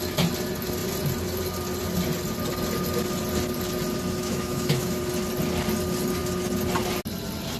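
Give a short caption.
Large CNC vertical turning lathe turning a forged steel ring: the table and spindle run steadily under the noise of a carbide insert cutting the metal and chips breaking off.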